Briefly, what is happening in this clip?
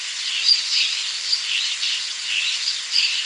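Small songbirds chirping and trilling in a dense, continuous chorus.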